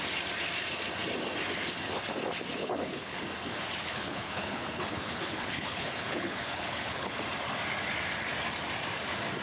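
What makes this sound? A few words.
freight train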